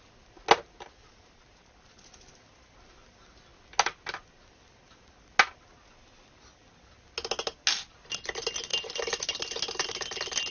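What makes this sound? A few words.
spoon stirring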